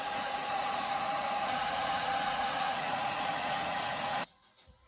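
Handheld hair dryer blowing: a steady rush of air with a steady whine in it, stopping abruptly about four seconds in.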